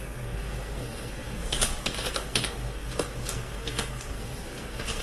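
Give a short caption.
Typing on a computer keyboard.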